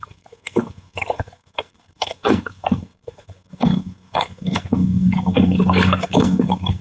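Crunching and cracking as a hermit crab's shell is broken apart by hand for bait, in short irregular cracks. About four and a half seconds in, a low steady hum joins for a couple of seconds.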